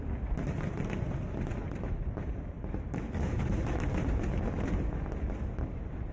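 Aerial fireworks display: a dense, rapid barrage of shell bursts, bangs and crackles going off one over another, thickest about half a second in and again from about three to four and a half seconds in.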